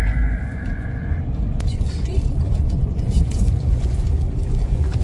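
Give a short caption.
A car driving slowly on an unpaved track, heard from inside the cabin: a loud, steady low rumble of engine and tyres.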